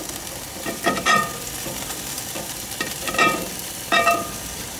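Game shears snipping grilled chicken thighs in a cast iron pan: three sharp metallic snips with a short ring. Under them the chicken sizzles steadily over the charcoal.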